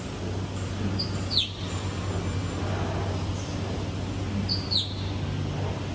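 Woodmaster Pro-T4E five-axis CNC router running with a steady low hum, working a curved plywood chair back. Two short high chirps falling in pitch cut in about one and a half seconds in and again about five seconds in.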